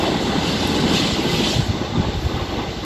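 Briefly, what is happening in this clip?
Freight train of wagons running away down the line, its rumble slowly fading into the distance.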